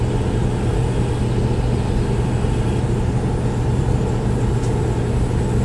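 Home HVAC air handler's blower running steadily, moving about 950 cfm through the ductwork: a constant low hum under an even rush of air.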